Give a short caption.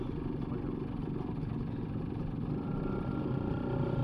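Suzuki motorcycle engine of a tricycle running at low road speed, heard from inside the sidecar.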